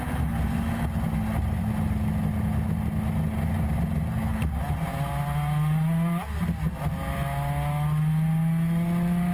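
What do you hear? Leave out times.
A 250 cc two-stroke twin-cylinder superkart engine at racing speed.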